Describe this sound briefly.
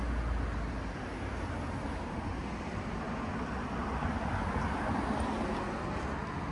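Road traffic on a town street.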